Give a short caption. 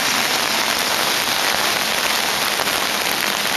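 Rain falling in a steady hiss on wet pavement.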